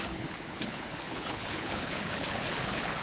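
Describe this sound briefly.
Steady rush of wind and sea noise on an open boat, growing slowly louder.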